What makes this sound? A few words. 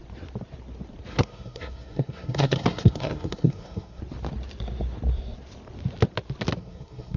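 footsteps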